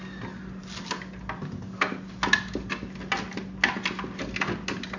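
Irregular clicks and light knocks of hand tools and the table saw's plastic housing being handled as its rear panel is opened to reach the wiring.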